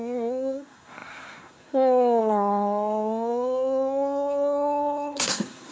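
A voice humming two long held notes with a breath between them, the second dipping and then slowly rising in pitch. A sudden thump comes near the end.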